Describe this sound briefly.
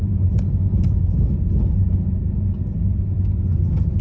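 Car driving slowly on an unpaved gravel lane, heard inside the cabin: a steady low rumble of engine and tyres, with a few faint clicks scattered through it.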